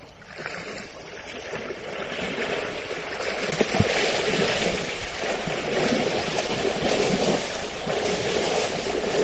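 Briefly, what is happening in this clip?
Water splashing and sloshing as elephants bathe.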